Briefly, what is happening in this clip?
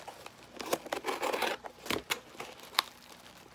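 Cardboard boxes and plastic packing being handled and unpacked: scattered rustling, crinkling and small scrapes and clicks as a small cardboard box is lifted out and its flaps worked open.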